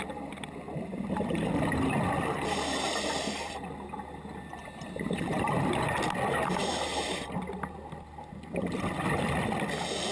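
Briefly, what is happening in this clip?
Scuba diver breathing through a regulator underwater.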